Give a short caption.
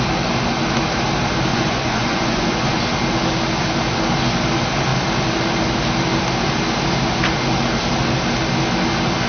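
Carrier air conditioner's outdoor unit running in cooling mode: a steady hum of the compressor and condenser fan.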